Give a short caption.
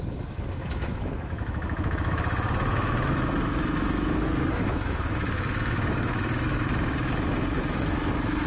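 Royal Enfield Classic 500's air-cooled single-cylinder engine running steadily, freshly refilled with new oil after an oil and filter change.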